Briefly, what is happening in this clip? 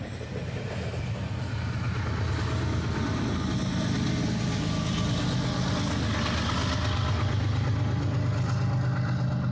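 Double-stack intermodal freight train cars rolling past on the rail, a steady rumble with wheel clatter.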